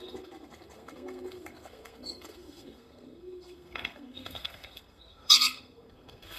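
Pigeons cooing over and over in low, repeated phrases. About five seconds in comes a single short, loud, high-pitched sound, and after it a steady hiss.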